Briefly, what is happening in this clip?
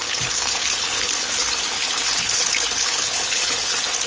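Flour-coated chicken pieces frying in medium-hot oil in a pan, the first of two fryings: a dense sizzle of fine crackles and pops that grows steadily louder as more pieces go in.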